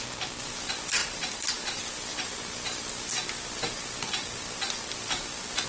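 Scattered small clicks and taps from hands working a peel-and-stick medical ID tag on a cycle helmet, with a few sharper clicks about one and a half, two and nearly three and a half seconds in.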